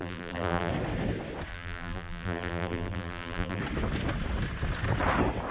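Wind buffeting the microphone: a loud, uneven rush of noise, heaviest in the low end, surging and easing every second or so.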